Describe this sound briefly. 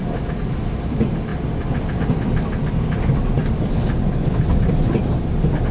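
Scania P360 dump truck driving with its body empty: the diesel engine runs with a steady low rumble, under scattered clicks and rattles.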